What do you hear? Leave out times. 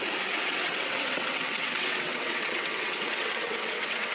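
Model railway train running along the layout track: a steady whirring rattle of motor and wheels with rapid fine clicking over the rail joints.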